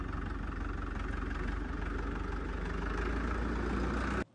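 Miniature model tractor's motor running with a steady engine-like hum and a low rumble. It cuts off suddenly near the end.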